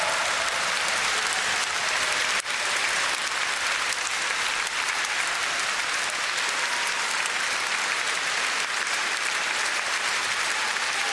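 Sustained applause from a large audience, a dense steady clapping.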